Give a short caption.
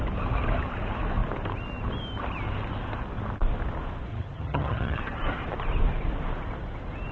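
A plastic kayak moving on calm water: soft sloshing and lapping along the hull with a low rumble and a couple of light knocks.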